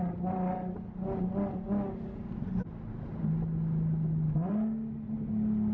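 Nissan 370Z engine and exhaust droning inside the cabin while driving; the exhaust has a leak. The steady drone steps up in pitch about four and a half seconds in as the revs rise, then holds.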